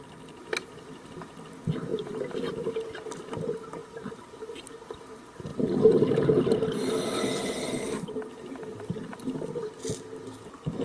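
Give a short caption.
Scuba diver breathing through a regulator underwater.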